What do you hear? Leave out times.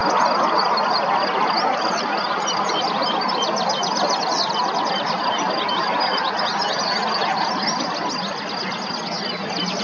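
Outdoor ambience.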